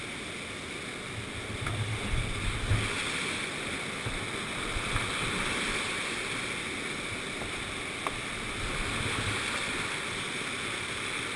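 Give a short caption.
Rushing whitewater of a steep boulder creek heard from a canoe running the rapids.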